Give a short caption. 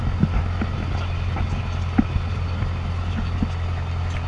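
Alon A2 Aircoupe's air-cooled four-cylinder engine and propeller running at low taxi power, heard from inside the cockpit.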